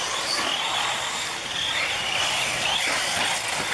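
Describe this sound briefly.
Several 1/8-scale off-road RC buggies racing on a dirt track, their motors whining up and down in pitch as they accelerate and back off, over the scrabble of tyres on dirt, with a few short knocks.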